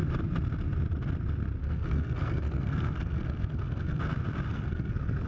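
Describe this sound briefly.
Loud, steady roar of freefall wind rushing over a skydiver's helmet-camera microphone.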